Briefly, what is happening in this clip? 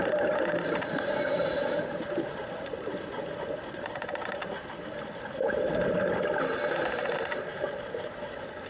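Scuba diver breathing through a regulator underwater.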